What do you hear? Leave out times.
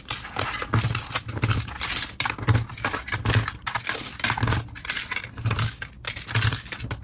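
Plastic LEGO bricks and plates being pulled apart by hand and dropped onto a tabletop pile of loose pieces, a steady run of small clicks and clatter.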